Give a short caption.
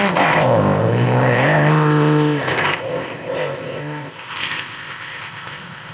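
Subaru Impreza rally cars driven hard, their turbocharged flat-four engines revving up and dropping back through gear changes, with sharp pops from the exhaust.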